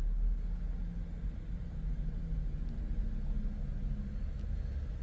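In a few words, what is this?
car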